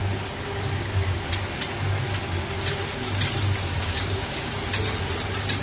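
Wire whisk stirring jaggery water in a stainless steel bowl, its wires clicking against the bowl about twice a second from about one and a half seconds in, over a steady low hum.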